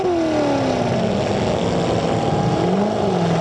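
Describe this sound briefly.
Full-size demolition derby car's engine, loud through two open exhaust stacks sticking up through the hood, revving up and dropping back again and again as it drives.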